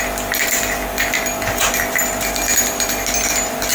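Small bells and beads on a cotton door hanging clicking and tinkling lightly as it is handled, a scatter of faint irregular ticks with a few brief high rings.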